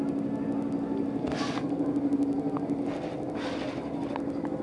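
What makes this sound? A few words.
machine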